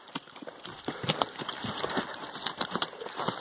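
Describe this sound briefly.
Pack donkeys' hooves and footsteps knocking and scuffing on a loose stony path: an irregular clatter of sharp clicks.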